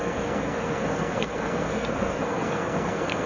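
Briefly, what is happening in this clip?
Steady, loud industrial machinery noise from drilling-rig equipment, with a constant hum underneath.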